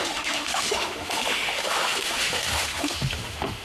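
Irregular knocks, clatter and splashing on a small fishing boat, with a faint steady hum that stops about a second in.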